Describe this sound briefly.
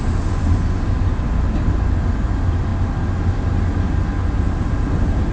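Inside a Toyohashi Railway 1800 series electric train.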